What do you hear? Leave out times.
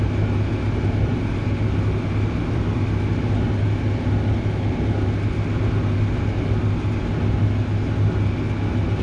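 John Deere 7400 tractor's diesel engine running at a steady working speed under load, driving a John Deere 346 small square baler as it picks up hay: a steady low drone with a faint high whine.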